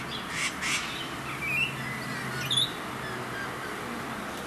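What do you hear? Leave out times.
Rainbow lorikeets calling.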